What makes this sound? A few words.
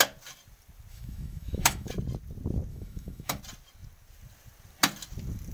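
pickaxe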